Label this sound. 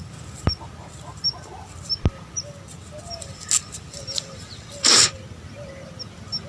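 puppy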